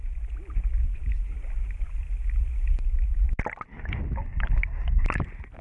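Shallow river water sloshing around a handheld action camera as someone wades, heard as a steady low rumble. About three and a half seconds in, the camera dips to the water and a couple of seconds of sharp splashes, clicks and gurgling follow before the rumble returns.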